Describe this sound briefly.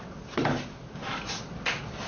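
Cordless drill boring 3/16-inch shelf-pin holes into plywood through a drilled guide board.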